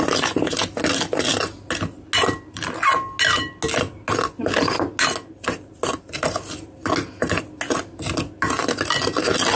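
Plastic spoon stirring a dry cornflour and spice mix in a glass bowl, scraping and knocking against the bowl in quick, uneven strokes.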